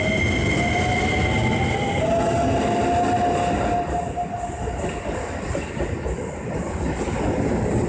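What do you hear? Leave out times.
Keisei 3000 series electric train pulling away and accelerating.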